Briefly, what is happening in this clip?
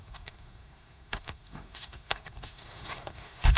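Laptop chiclet keyboard being pressed and clipped into the plastic top case: scattered plastic clicks and snaps with light scraping.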